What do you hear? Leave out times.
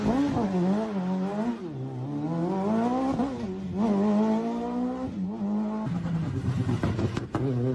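Rally car engines revving hard on a stage, the pitch swooping up and down over and over with throttle and gear changes.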